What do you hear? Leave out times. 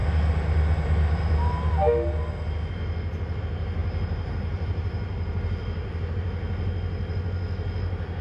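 Diesel-electric freight locomotives running past with a low pulsing engine rumble.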